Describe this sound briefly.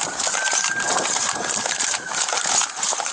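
An officer's running footsteps, with rapid thuds and the body-worn camera jostling against his gear during a foot chase.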